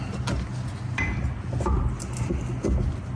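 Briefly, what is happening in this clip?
A few scattered light metal knocks and clicks as a brake pad is worked and tapped down into a caliper bracket against its spring clip.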